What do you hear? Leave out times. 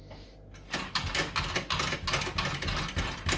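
The freshly oiled Wilesco D16el model steam engine turned over by hand while cold.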